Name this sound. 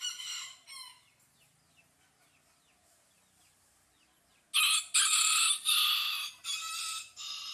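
rooster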